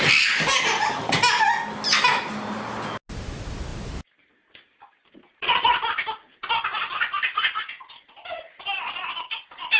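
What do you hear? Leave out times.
Babies' belly laughs and giggles in repeated bursts.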